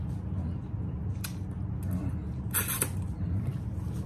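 A noodle strand slurped into the mouth: a short hissy slurp about three seconds in, after a couple of fainter mouth sounds of eating, over a low steady background hum.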